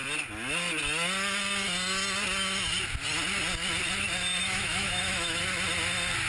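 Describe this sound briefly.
Motocross bike engine heard from the rider's helmet: briefly off the throttle.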